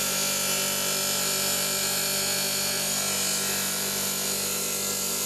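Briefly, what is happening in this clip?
Electric stone saw running steadily while cutting through an agate nodule.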